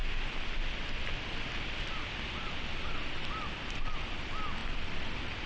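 Gusty low rumble of wind on the microphone. About two seconds in, a bird calls six times in a row, short arched notes about half a second apart.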